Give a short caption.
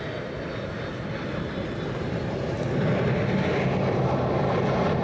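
McDonnell Douglas MD-87 jet with two rear-mounted Pratt & Whitney JT8D turbofans, landing. A high engine whine grows louder on approach and falls in pitch as the jet passes.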